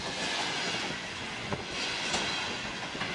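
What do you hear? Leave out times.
VL10U electric locomotive hauling a freight train.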